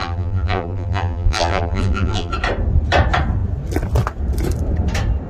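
A steel combination wrench clinking against the hex nut of a very tight DOC outlet temperature sensor on a truck's metal exhaust aftertreatment canister. It makes an irregular run of sharp metallic clicks and clacks as the wrench is fitted and worked.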